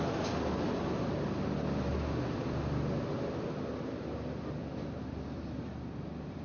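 HST rear Class 43 power car, with its VP185 diesel engine, passing close at speed. The train then draws away, its engine and wheel noise fading steadily.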